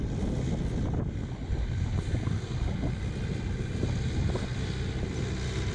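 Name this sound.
tractor engine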